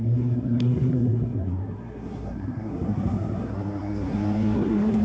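A low, steady motor hum that dips slightly about two seconds in and then swells again, with a few faint clicks.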